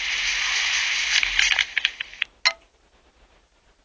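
Livescribe Echo smartpen's small built-in speaker playing back the last seconds of a recording: a thin hiss with a few clicks that stops about two and a half seconds in, followed by a brief tone, then near silence.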